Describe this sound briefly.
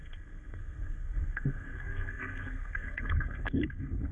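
Small fishing boat on the water: scattered knocks and clicks over an uneven low rumble.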